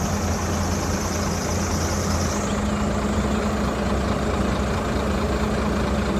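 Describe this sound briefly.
Heavy diesel engines of an excavator and dump truck running steadily at idle, a low even hum with no rock impacts.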